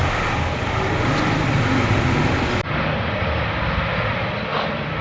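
Suzuki Escudo SUV's engine running steadily, after the car has sat unused for about five years. There is an abrupt cut in the sound about two and a half seconds in.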